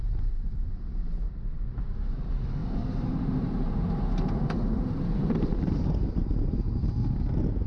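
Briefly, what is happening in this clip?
Ford Fiesta ST's turbocharged 1.6-litre four-cylinder, heard from inside the cabin on track, revving hard under acceleration.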